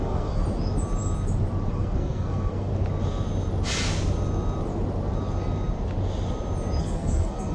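Steady low rumble, with a faint beep repeating about twice a second and a short hiss about three and a half seconds in.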